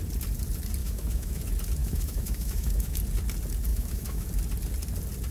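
Wood log fire burning in a fireplace: a steady low rumble of flames with frequent small crackles and pops from the burning wood.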